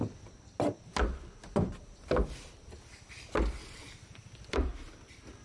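Footsteps along a railway track: sharp, heavy steps about two a second, slowing to about one a second past the halfway point.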